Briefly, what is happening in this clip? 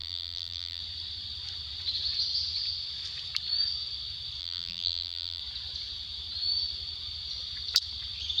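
Forest insects, such as cicadas or crickets, keep up a steady high-pitched drone over a low rumble, with a few short chirps breaking in.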